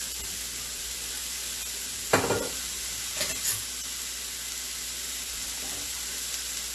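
Hash browns sizzling steadily in a frying pan, with a few short knocks and clatters of things being handled, the loudest about two seconds in.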